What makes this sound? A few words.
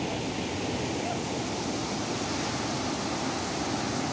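stream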